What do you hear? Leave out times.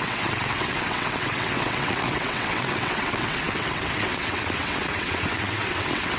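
Heavy rain falling steadily: a dense, even hiss with a low rumble underneath that never lets up.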